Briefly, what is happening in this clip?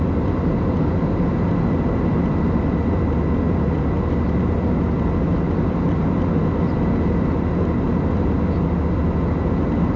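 Airbus A321 cabin noise at a window seat: a steady, loud low drone from the jet engines and air, unchanging throughout, with a faint steady high whine above it.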